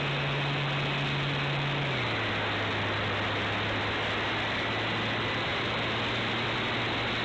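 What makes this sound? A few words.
model airplane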